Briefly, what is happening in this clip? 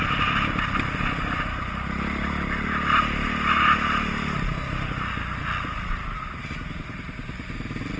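Dirt bike engine revving up and down as it rides a motocross track, heard from a camera on board.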